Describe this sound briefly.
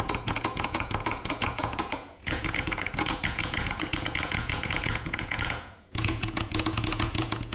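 Typing sound test on two 65% mechanical keyboards, an Epomaker TH68 and a Gamakay LK67: fast, continuous clacking of keystrokes, cut into four short takes with brief silences between them.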